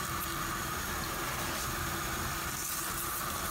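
A pot of fish soup at a steady boil, bubbling with a soft hiss, with a few faint patters as rock salt is sprinkled into it.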